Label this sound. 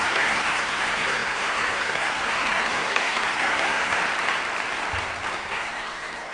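audience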